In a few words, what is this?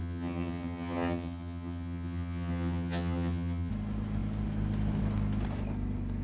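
bus engine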